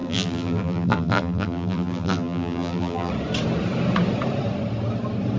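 Scattered sharp metal clinks and knocks from the cut-off saw's parts being handled and fitted together, over a steady low hum.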